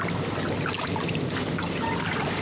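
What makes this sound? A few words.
kayak paddle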